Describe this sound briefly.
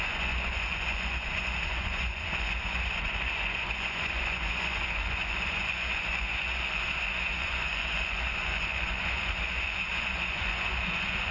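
Motorcycle cruising at steady highway speed, heard through a camera mounted on the bike: a constant rush of wind and road noise with a deep rumble underneath, unchanging throughout.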